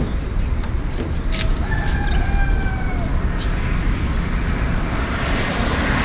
全家便利商店台東大竹店, Dawu Township - Parking in the convenience store
Parking in the convenience store, Chicken crowing, Traffic sound
Taitung County, Taiwan, 2 April